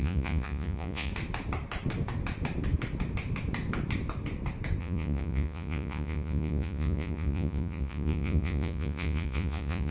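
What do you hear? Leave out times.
Handheld electric vibration massager running.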